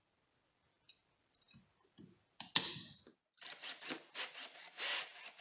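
Ryobi cordless drill/driver running in short bursts, driving a screw into a wall switch's mounting strap, starting about three and a half seconds in. A single sharp click comes just before it.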